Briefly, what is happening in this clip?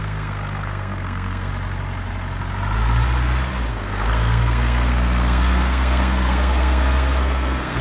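Luzhong LZ504B 50 hp diesel tractor engine running while the tractor is driven.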